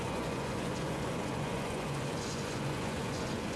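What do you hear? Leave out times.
Wirtgen W 100 Fi cold milling machine at work: its diesel engine running under load while the milling drum grinds up asphalt and the conveyor throws out the millings. It is a loud, steady mechanical din with a constant hum, dipping briefly a few times.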